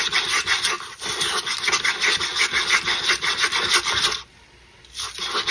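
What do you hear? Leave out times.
Wooden craft stick stirring epoxy resin in a paper cup, making faint quick scraping strokes against the cup's sides and bottom as colorant is mixed in until it is no longer streaky.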